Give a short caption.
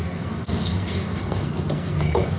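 Gloved hands working potting soil in a plastic planter: irregular rustling and crumbling of soil with a few sharp clicks, over a steady low hum.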